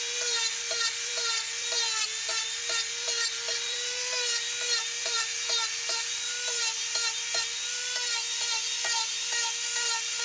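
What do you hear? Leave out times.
Dremel rotary tool running at high speed with a sanding bit on carved wood: a steady high whine that wavers and dips in pitch as the bit is pressed into the wood, with a quicker rhythmic wobble through the long middle stretch.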